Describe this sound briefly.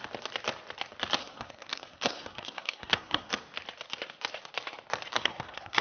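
Tap shoes striking a stage floor in fast, continuous runs of sharp clicks, an unaccompanied tap solo.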